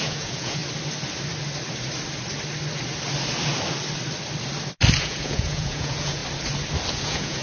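Steady rushing hiss of running water from a valley stream. The sound cuts out for an instant about five seconds in, and a low rumble joins it afterwards.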